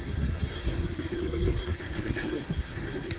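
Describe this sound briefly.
CSX freight train cars rolling past, wheels clattering with irregular knocks over a low rumble and a steady whine that comes and goes, gradually getting quieter.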